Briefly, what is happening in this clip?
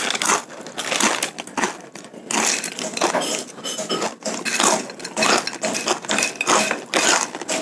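Close-up crunching and chewing of crispy fried macaroni snack (BonCabe Makaroni Krispi), a run of irregular brittle crunches as mouthfuls are bitten and chewed.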